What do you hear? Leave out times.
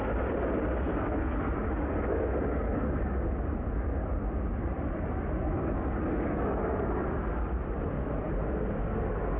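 The two Pratt & Whitney JT8D-7B low-bypass turbofans of a McDonnell Douglas DC-9-15 at takeoff power: a loud, steady jet roar through the takeoff roll and lift-off.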